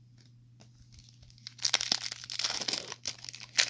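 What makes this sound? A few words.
card pack wrapper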